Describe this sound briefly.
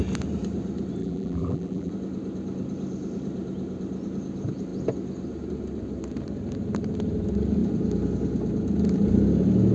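Vehicle driving slowly over a rough, bumpy dirt track.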